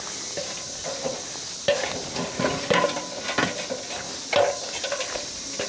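Camera handling noise over a steady hiss: irregular knocks, scrapes and rustles, the sharpest knocks about one and a half, two and a half and four and a half seconds in.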